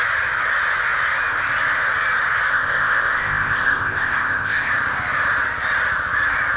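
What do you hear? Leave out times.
A flock of crows cawing in alarm over a fallen, injured crow.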